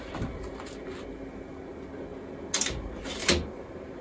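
A handful of short plastic clicks and knocks, growing louder in the second half, as the iMac G3's CD drive tray and install disc are handled while the disc is ejected.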